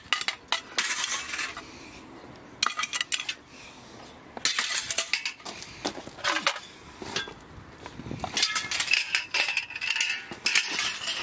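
Light iron scrap, thin steel rods and bars, clanking and clinking as pieces are picked up off gravel and tossed onto a load, a string of knocks with a few strokes ringing on briefly near the end.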